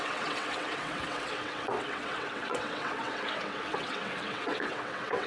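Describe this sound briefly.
Teriyaki sauce bubbling and sizzling in a non-stick frying pan as a wooden spatula stirs the chicken.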